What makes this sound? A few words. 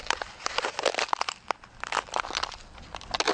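footsteps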